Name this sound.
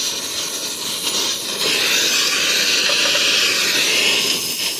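welding torch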